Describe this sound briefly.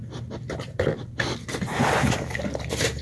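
Dog licking and chewing at the last of its food in a nearly empty plastic tub, with a steady run of irregular wet smacks and clicks.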